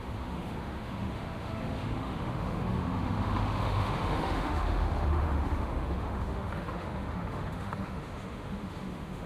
Leuschnerdamm - street sounds, radio
sounds from the nearby garden, people listening sports radio in front of house
Berlin, Germany, 22 August